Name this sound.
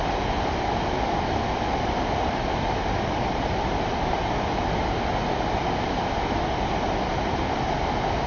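river rapids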